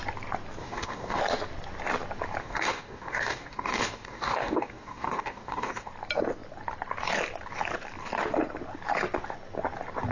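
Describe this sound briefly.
A Doberman eating raw meat.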